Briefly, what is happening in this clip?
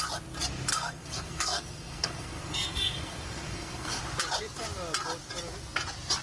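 Long steel ladle stirring and scraping masala around a blackened iron karahi, with repeated clinks of metal on metal over the sizzle of the masala frying in oil.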